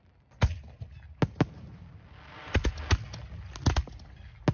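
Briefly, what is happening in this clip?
Professional display fireworks firing from mortar racks: sharp bangs at irregular intervals, some in quick runs of two or three, with stretches of crackling hiss between them.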